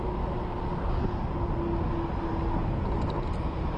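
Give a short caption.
Steady loud rush of wind buffeting the microphone, with road noise from a Rad Power RadRover 5 e-bike being ridden.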